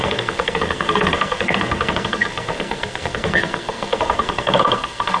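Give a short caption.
Hand-cranked chrome pasta machine turning as folded fresh pasta dough is fed through its rollers on the widest setting.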